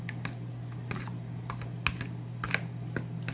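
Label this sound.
spoon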